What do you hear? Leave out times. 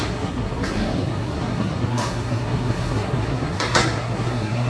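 Steady low hum of a grocery store's refrigerated display cases and ventilation, with scattered short clicks.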